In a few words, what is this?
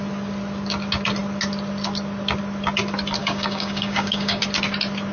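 computer keyboard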